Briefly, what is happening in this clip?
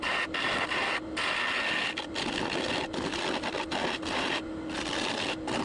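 Wood lathe spinning a lopsided blank of walnut pieces and blue epoxy, its motor giving a steady hum.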